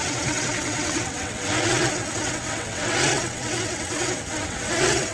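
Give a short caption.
Quadcopter drone's Emax ECO 2306 1900 kV brushless motors spinning 3-blade propellers in a hover, a steady buzzing whine whose pitch keeps wavering up and down. The owner takes the uneven running for the SJRC F11 flight controller failing to cope with the motors' excessive current and speed, so the drone flies jerkily.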